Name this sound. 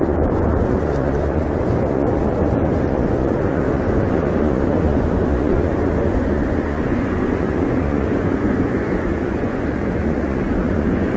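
jet airliner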